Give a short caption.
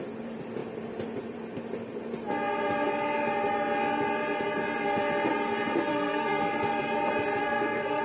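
An express train running at speed, heard from an open coach door: the rumble of the running gear with a few sharp clicks from the wheels on the track.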